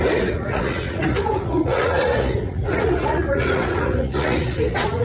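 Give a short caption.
A man breathing hard and gasping for air right after a set of jumping lunges, faint against the room.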